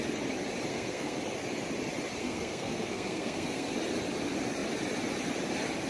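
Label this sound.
ocean surf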